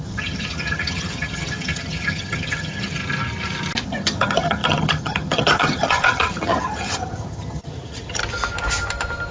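Liquid being poured from a plastic bottle into the restored R190 single-cylinder diesel engine's tank, a steady trickling pour, followed by a short run of sharp knocks and clatter about four and a half to six and a half seconds in.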